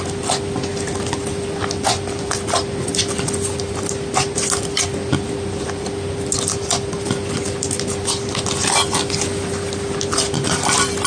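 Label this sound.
slime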